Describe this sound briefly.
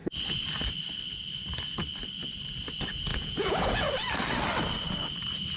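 A steady night-time insect chorus, two high continuous tones, with rustling of tent and sleeping-bag fabric and a few short handling knocks.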